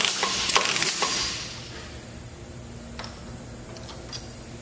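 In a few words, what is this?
power drawbar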